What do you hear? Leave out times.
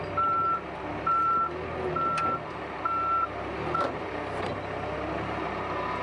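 Case 580 backhoe loader's diesel engine running and revving as it works dirt.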